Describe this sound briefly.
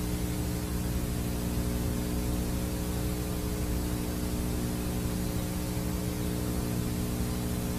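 VHS tape playback noise from a blank stretch of tape: a steady hiss with a low hum under it, unchanging throughout.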